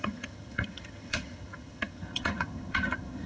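A spoon knocking and scraping against a plastic mixing bowl as thick casserole batter is scraped out into a baking dish: a run of sharp, irregular clicks, about two a second.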